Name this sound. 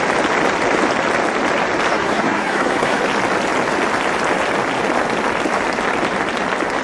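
applause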